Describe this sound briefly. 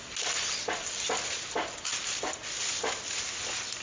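A kitchen knife cutting through lemongrass stalks at the base of the clump.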